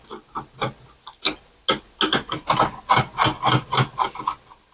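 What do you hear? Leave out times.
A run of irregular clicks, taps and knocks: a screwdriver and hands handling the metal and plastic parts inside an opened CD changer.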